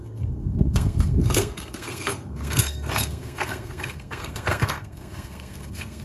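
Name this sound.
metal tools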